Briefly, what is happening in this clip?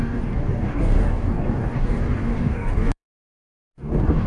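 Steady rumbling road noise and wind from a moving vehicle, heaviest in the low end.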